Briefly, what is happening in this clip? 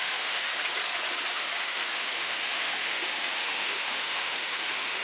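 Water from a small waterfall pouring off a rock ledge and splashing into a rock pool, a steady rushing hiss.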